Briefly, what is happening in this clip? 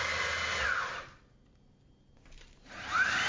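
Xiaomi G11 cordless stick vacuum's motor running with a steady whine.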